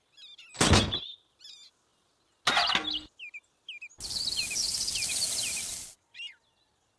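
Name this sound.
pouring sand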